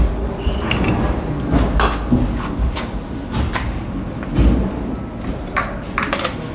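Scattered light metallic clicks and clinks as a compression tester fitting and hand tools are handled at the spark plug holes of an engine's cylinder head, with one duller knock about four and a half seconds in.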